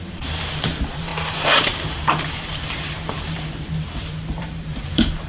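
A few light knocks and handling sounds over a steady low hum, the sharpest knock near the end.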